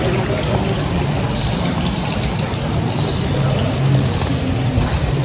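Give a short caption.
Water splashing and trickling from a stone fountain, a steady wash.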